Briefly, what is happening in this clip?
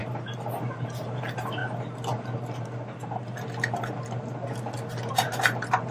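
Pungsan dog eating dry kibble from a stainless steel bowl.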